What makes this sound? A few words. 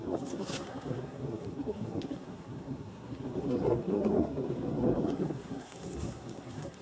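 wind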